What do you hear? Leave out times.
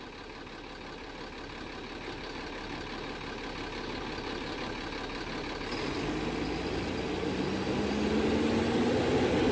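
2001 Nova Bus RTS's Cummins ISC 8.3-litre diesel engine, heard from inside the bus.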